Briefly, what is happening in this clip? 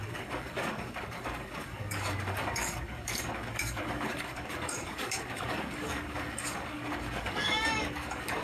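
Mouth sounds of noodles being slurped and eaten.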